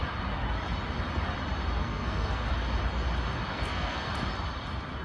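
Steady outdoor city background noise: a low rumble with an even hiss over it, with no distinct event standing out.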